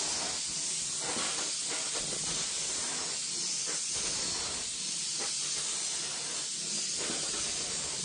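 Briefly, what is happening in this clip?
Hot water extraction carpet wand spraying and sucking as it is drawn over carpet: a steady hiss over the rush of the vacuum.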